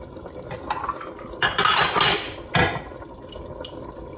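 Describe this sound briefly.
Ceramic plates and small bowls clinking as they are stacked and lifted from a counter, with a metal utensil knocking among them. The clinks come in a handful of separate clusters.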